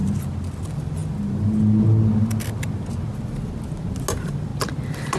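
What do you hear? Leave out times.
Scissors cutting through fabric ribbon: a few short, quiet snips.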